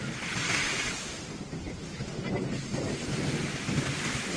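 Small waves breaking on a sandy shore and washing up the beach, swelling twice, with wind buffeting the microphone.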